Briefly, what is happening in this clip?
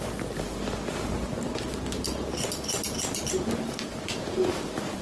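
Hairdressing scissors snipping the ends of wet hair, point cutting with the tips. It comes as quick runs of small, faint snips with short pauses between them.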